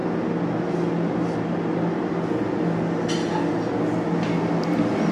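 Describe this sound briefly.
A steady low mechanical hum.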